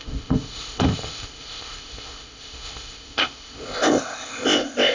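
A few knocks and thuds: two low thumps, then a sharp knock about a second in, the loudest, and another sharp knock a couple of seconds later. Near the end come several short, strained vocal sounds.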